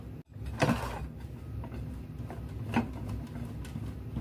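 A block of cheddar being grated by hand on a stainless steel box grater: a series of short, unevenly spaced scraping strokes, the loudest about half a second in.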